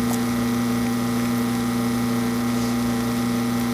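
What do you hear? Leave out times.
Espresso machine pump running with a steady low hum while a shot is being pulled.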